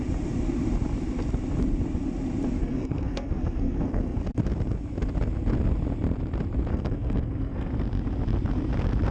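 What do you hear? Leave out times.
Wind rushing over a bike-mounted GoPro Hero Session's microphone, mixed with the steady hum of a road bike's tyres on asphalt at speed.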